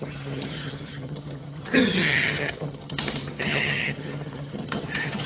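Open wood fire crackling with scattered small pops, and a man's breathy vocal sound falling in pitch about one and a half seconds in, followed by a second short breathy hiss about three and a half seconds in.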